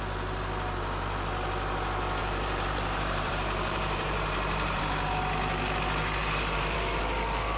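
Diesel engine of an International Hydro hydrostatic-drive loader tractor running steadily at a constant pitch as the tractor drives slowly over rough ground.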